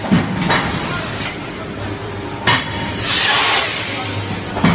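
TQC-750 corn starch food box machine cycling: sharp metallic knocks every couple of seconds, with a hiss of air lasting about a second between them, over a steady machine hum.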